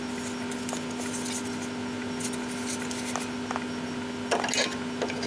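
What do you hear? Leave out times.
Scattered faint metallic clicks and taps of a hand tool tightening the new brake disc's retaining screw into the hub.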